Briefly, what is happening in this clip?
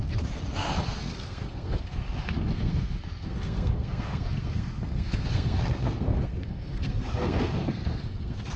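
Water sloshing and splashing around an inflatable dinghy's tubes as it moves slowly through calm water, with wind buffeting the microphone.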